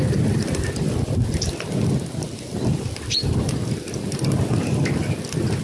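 Wood fire burning in a rusty metal drum as the wood chars for charcoal: a fluctuating low rumble with scattered crackles and pops.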